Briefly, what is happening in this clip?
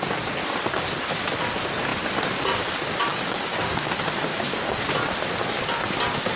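Steady rain falling on leafy vegetation: an even hiss with many separate drop hits ticking on the leaves close by.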